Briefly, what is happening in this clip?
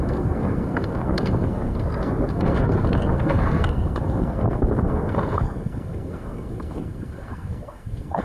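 Wind rumbling on the microphone, with water splashing and scattered sharp clicks as a hooked peacock bass thrashes at the surface beside a kayak.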